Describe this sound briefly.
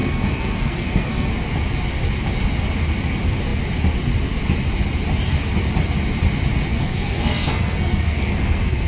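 South Bihar Superfast Express passenger coaches rolling past, their wheels on the rails giving a steady low rumble. Short high-pitched wheel squeals cut in a few times.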